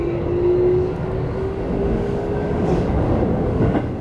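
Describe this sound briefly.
Keikyu New 1000 series train's Mitsubishi IGBT-VVVF inverter whining in rising tones as the train pulls away and gathers speed, over the steady rumble of the running gear, heard inside the passenger car.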